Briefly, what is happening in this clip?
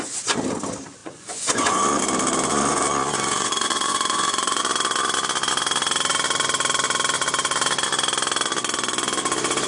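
Small two-stroke engine of an X-1 pocket bike starting: a few short sputters.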